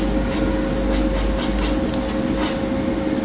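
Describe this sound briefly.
Metal palette knife scraping and pressing sculpture paste against a hard work board: a run of short, irregular scrapes and light taps, over a steady low hum.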